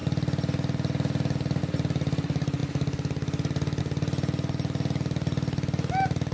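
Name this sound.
go-kart engine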